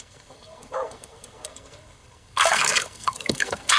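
Water poured from a mug over bare feet, splashing onto a stone step in uneven gushes, starting about two and a half seconds in.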